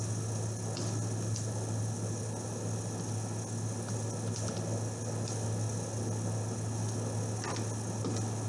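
A few scattered light clicks and taps as a TI-84 Plus CE graphing calculator is handled and its keys pressed, over a steady low electrical hum.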